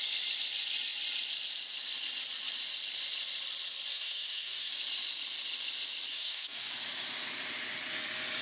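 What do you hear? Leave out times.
A steel knife blade being ground on a homemade 2x72 belt grinder: the abrasive belt hisses steadily against the blade.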